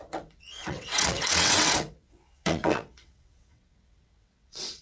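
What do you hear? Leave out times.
Small clicks and knocks of parts and nuts being handled.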